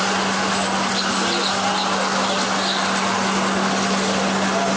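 A pack of electric 1/10-scale RC touring cars racing on the track: a steady high-pitched whir of motors and tyres, over a steady low hum.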